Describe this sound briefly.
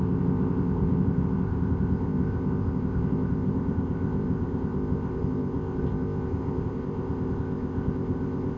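Boeing 737 MAX 8's CFM LEAP-1B jet engines running steadily, heard inside the passenger cabin as a constant drone with a held humming tone.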